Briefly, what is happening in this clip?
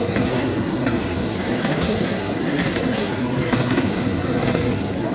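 Double-stack intermodal container train rolling past, loud and steady, its wheels clicking over the rail joints.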